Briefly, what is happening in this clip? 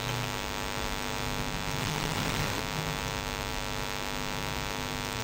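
Steady electrical mains hum with a stack of even overtones, at a low level.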